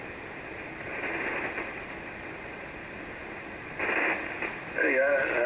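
Steady band hiss from an Icom IC-706MKIIG HF transceiver's speaker receiving 75-metre single-sideband in a gap between transmissions. A man's voice comes through the radio briefly about three and a half seconds in, then again near the end.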